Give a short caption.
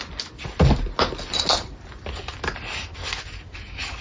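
Paper sheets and plastic binder sleeves being handled and leafed through: a faint rustle with a few sharp clicks and taps.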